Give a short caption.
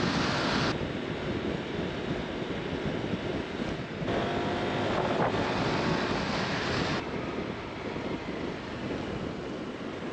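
Riding noise from a Honda Click 160 scooter: wind buffeting the microphone over the hum of the single-cylinder engine, its pitch drifting slightly.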